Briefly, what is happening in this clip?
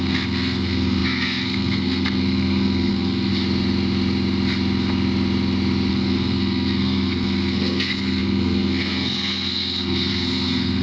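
Fire engine running steadily at high idle to drive its pump and feed the hose line: an unbroken, even engine drone.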